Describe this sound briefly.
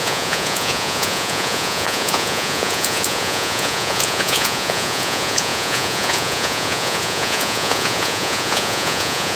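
Steady hiss of rain falling, with scattered sharp clicks of a spoon against a metal plate.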